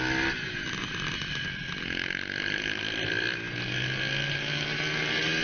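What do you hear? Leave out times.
Symoto 140 pit bike's small single-cylinder four-stroke engine, ridden hard: it revs up through the gears in repeated rising sweeps, drops back between them, and rises again out of the corners.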